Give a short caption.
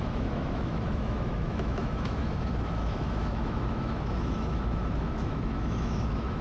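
Ginger stray cat purring steadily, a low fluttering rumble, while its head and cheek are stroked.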